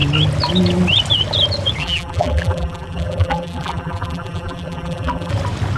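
Woodland ambience: a songbird sings a quick run of high chirps for about the first two seconds, over a short low note that repeats about once a second. In the first second a low hummed, voice-like sound trails off.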